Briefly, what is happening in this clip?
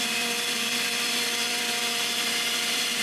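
Belt grinder running while a forged steel sword cross-guard is ground against the moving abrasive belt: a steady motor whine under the hiss and rasp of grinding.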